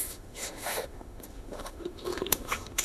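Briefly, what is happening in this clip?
Close-miked chewing and biting of fried chicken: irregular crunches and small clicks.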